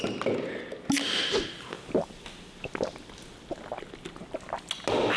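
A man gulping soda straight from a can in a series of short swallows, ending with a loud, breathy exhale about five seconds in.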